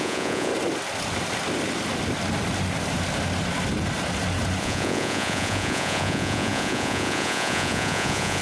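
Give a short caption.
Kubota DC70 rice combine harvesters running while cutting, a loud steady mechanical din from their diesel engines and threshing machinery.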